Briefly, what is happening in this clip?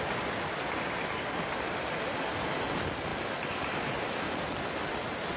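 Steady, even background murmur of an arena crowd, with no distinct events, picked up by a camcorder's built-in microphone.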